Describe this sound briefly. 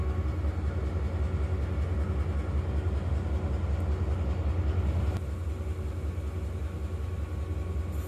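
A passenger express train running past on the adjacent track: coaches rolling by with a steady rumble and wheels clicking sharply over the rail joints. Under it, a diesel engine idles with a steady low throb.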